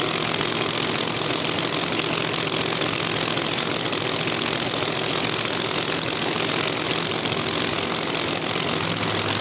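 Drag race car engine running at a steady idle, holding one pitch throughout; a second, deeper drone joins near the end.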